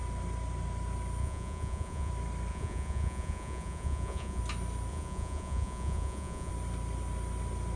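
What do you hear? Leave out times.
Wood lathe running steadily with a bowl spinning on it.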